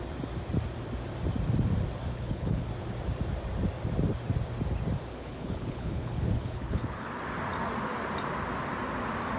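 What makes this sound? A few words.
wind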